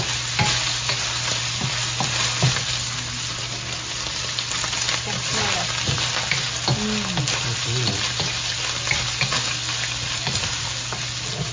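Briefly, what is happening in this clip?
Shredded beef sizzling in hot oil in a wok, with a wooden spatula stirring and scraping it and knocking against the pan in many short clicks; the meat is being fried until golden brown.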